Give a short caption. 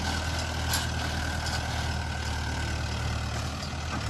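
Mahindra farm tractor's diesel engine running steadily under load while pulling a loaded trolley over a rough dirt track.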